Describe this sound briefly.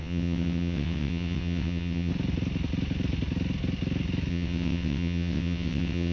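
Enduro dirt bike engine running close up, its revs rising and falling as it rides over rough ground.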